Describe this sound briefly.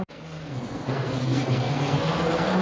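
Rally cars, Škoda Fabias among them, passing one after another: engines revving hard, the pitch climbing and dropping quickly through gear changes and lifts, with tyres squealing in the bends. The sound cuts suddenly from one car to the next.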